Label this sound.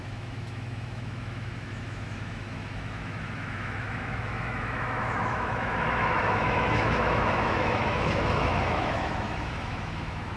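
vehicle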